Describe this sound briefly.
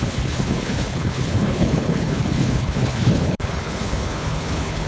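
A small fishing boat's engine running steadily under way, with the wake rushing and wind buffeting the microphone.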